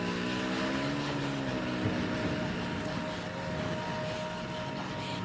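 Snowmobile engine running, heard from the sled it tows, its pitch rising about half a second in and then falling away again.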